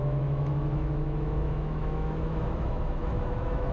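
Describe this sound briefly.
Track car's engine under load, heard from inside the cabin, with tyre and wind noise.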